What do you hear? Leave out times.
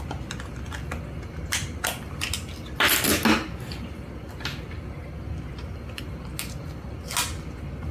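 Scattered light clicks and taps of plastic being handled.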